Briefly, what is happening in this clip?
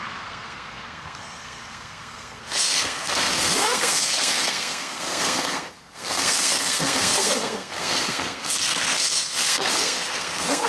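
Jumping jack ground-spinner fireworks: a faint steady hiss.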